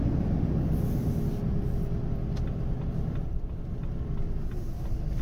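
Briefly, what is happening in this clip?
A Volvo FH16 750's 16-litre straight-six diesel pulling steadily at 44 tonnes, heard from inside the cab as a continuous low drone with road noise. A faint whine in the drone settles at different pitches a few times.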